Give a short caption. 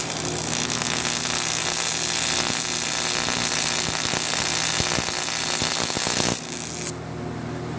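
TIG welding on an aluminum forging.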